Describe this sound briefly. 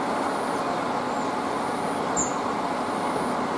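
Steady outdoor background noise, an even low hum with no distinct events, with a few faint, short, high bird chirps.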